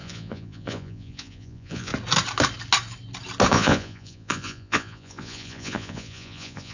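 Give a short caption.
Phillips screwdriver working screws out of a graphics card's circuit board: scattered small clicks, taps and scrapes of metal on screws and board, with handling knocks of the card.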